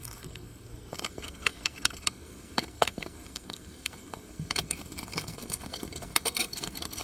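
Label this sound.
cutlery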